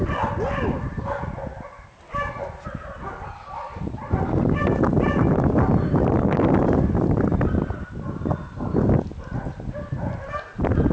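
Small fluffy dogs making short, whiny rising-and-falling calls while being stroked, with a louder rush of noise about six and a half seconds in.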